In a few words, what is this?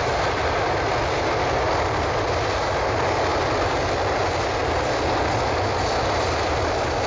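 jet engine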